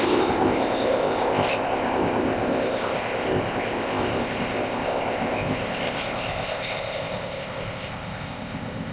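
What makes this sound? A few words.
train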